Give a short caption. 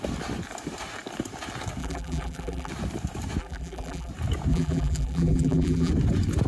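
Horse's hoofbeats on the track.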